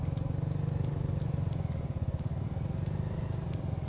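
Several motorcycle engines running at low speed close by, a steady low rumble, with faint scattered clicks.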